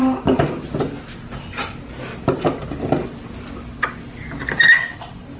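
Metal screw clamps being set and tightened on a bass neck: a series of light clicks and knocks of clamp screws and jaws, with a louder, short high-pitched sound about four and a half seconds in.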